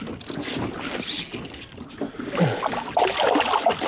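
Water sloshing and splashing against the side of a skiff as a bonefish is released by hand beside the hull, faint at first and louder and choppier in the last second or so.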